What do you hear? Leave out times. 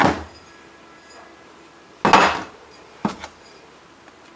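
Small metal parts of a wood lathe knocking and clinking as they are handled on a wooden workbench.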